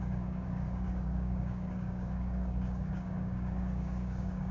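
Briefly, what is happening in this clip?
A steady low mechanical hum runs without change.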